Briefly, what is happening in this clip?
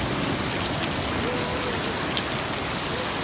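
Water dripping and splashing from a wet rock overhang onto the sand below: a steady, dense patter like rain.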